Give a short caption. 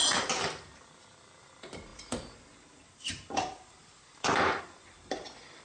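A sealed glass jar being opened.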